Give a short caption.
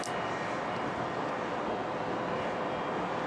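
Steady wash of distant city traffic noise heard from high above the street.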